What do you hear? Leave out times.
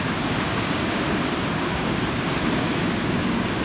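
Ocean surf breaking and washing against rocky sea cliffs: a continuous rush of churning water that swells and eases with the waves.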